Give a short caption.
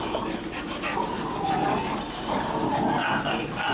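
Dogs vocalizing while they play tug-of-war over a rope toy.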